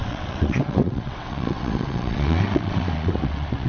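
Lifted four-wheel-drive rock crawler's engine running under load as it crawls over granite boulders, with a few short knocks. A low, steady engine drone sets in about halfway through.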